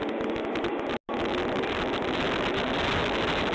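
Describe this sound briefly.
Toei 12-600 series linear-motor subway train braking into the platform and slowing to a stop.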